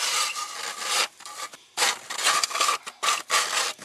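Hand-cranked ice auger's blades shaving through lake ice: a loud, grinding rasp that stops briefly a little after a second in, then returns as a string of short scraping strokes.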